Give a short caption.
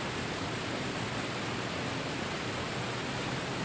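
Torrential rain pouring down on pavement and parked vehicles, a loud, dense, unbroken hiss.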